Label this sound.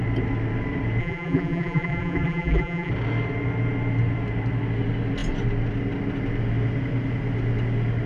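tractor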